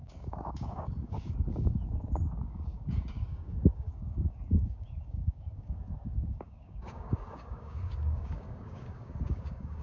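Irregular knocks and clicks from work on a wooden frame and welded-wire cattle panel. About two-thirds of the way through this gives way to wind buffeting the microphone.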